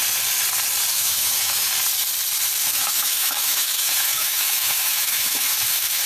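Chopped tomatoes sizzling as they hit hot mustard oil in a kadhai, the sizzle jumping up right at the start, then stirred with a metal spatula that scrapes the pan a few times.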